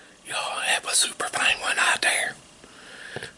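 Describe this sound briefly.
A man whispering in several short phrases, with brief pauses between them.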